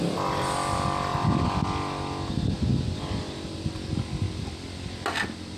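Small metal clicks and scrapes of hands and tools working the retaining clip off the kickstarter shaft in a Yamaha Xeon's CVT cover, with one sharp click near the end. A vehicle engine runs in the background, its tone louder for a couple of seconds near the start.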